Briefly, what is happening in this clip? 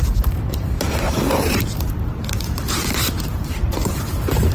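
A small cardboard box being handled and its packing tape slit with a utility knife: irregular taps, scrapes and crackles of cardboard and tape.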